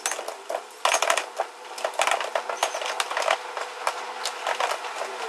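Typing on a computer keyboard: a run of quick, irregular key clicks over a faint steady hum.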